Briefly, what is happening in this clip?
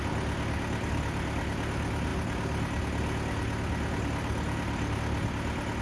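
TimberKing band sawmill's engine running steadily at an even pitch and level.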